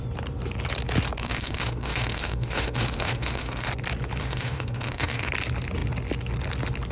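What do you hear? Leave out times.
Plastic-wrapped cardboard soap pack (Irish Spring two-bar pack) crinkled and tapped in the fingers: a continuous run of quick crackles and taps. A steady low hum sits underneath.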